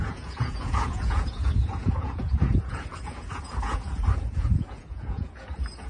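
A German Shepherd and a smaller grey dog play-fighting, with many short yips and whines.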